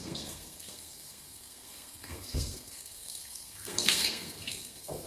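Thin stream of water from a handheld shower trickling into a bathtub and splashing as a kitten and a hand break the flow. A low thump comes about two and a half seconds in, and the loudest moment is a hissing splash about four seconds in.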